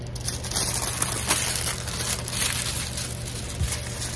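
A large diamond painting canvas and its clear plastic cover crinkling and rustling as hands flatten it on a table, in irregular scratchy crackles.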